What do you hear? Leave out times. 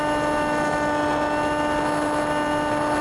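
Electric motor and 8x6 propeller of a TekSumo FPV plane heard from its onboard camera in flight.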